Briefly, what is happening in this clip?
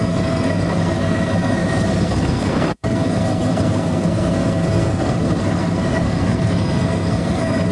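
Steady engine and rotor drone of a survey aircraft heard from inside the cabin, with a constant hum of steady tones over a low rumble.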